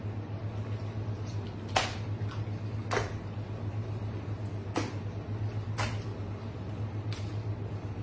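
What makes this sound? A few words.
octopus handling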